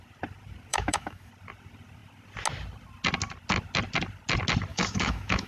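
A few separate computer mouse clicks, then a quick run of about ten keystrokes on a computer keyboard in the second half.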